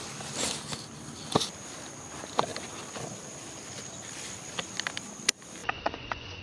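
Footsteps and rustling in grass and ground cover, with a few sharp snaps and clicks, over a steady high-pitched insect drone. Near the end the background abruptly changes to a lower steady whine.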